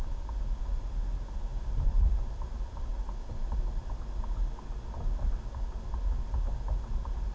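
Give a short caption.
Car driving along a road, heard from inside the cabin through a dashcam's microphone: a steady low rumble of tyres, engine and road.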